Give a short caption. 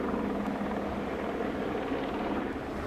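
Helicopter flying overhead.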